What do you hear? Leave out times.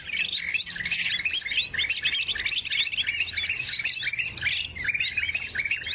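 Green leafbird (cucak hijau) calls, a recorded trapping-lure call: a fast, unbroken run of short, sharp chirps that goes on without a pause.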